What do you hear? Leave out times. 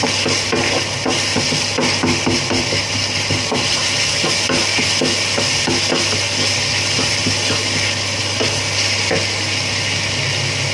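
Minced meat and sliced scallions sizzling steadily in a hot ceramic-coated frying pan, with irregular scrapes and taps of a wooden spatula against the pan as they are stir-fried.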